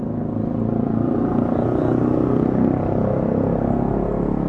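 A motor vehicle's engine running close by in street traffic, swelling louder toward the middle, with a deep rumble near the end.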